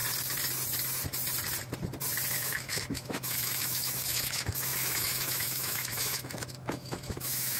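Aerosol spray can hissing as paint is sprayed onto a truck grille in back-and-forth passes, with a few brief breaks as the nozzle is released between passes.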